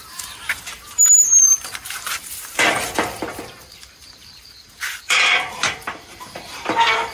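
Dog barking several times in short, sharp barks spread over a few seconds, with a faint high bird chirp early on.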